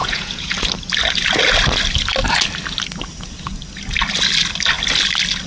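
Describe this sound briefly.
Wet mud and muddy water squelching and sloshing as hands dig and scoop into a flooded hole in a mud field, with irregular splashes and sharp little clicks throughout.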